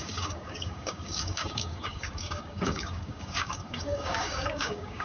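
Eating by hand: fingers squishing and mixing rice on a plastic plate, with chewing and mouth sounds. These come as a scatter of soft wet clicks and smacks over a faint low hum.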